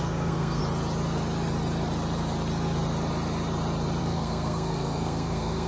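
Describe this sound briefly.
An engine running steadily at idle, a constant low drone.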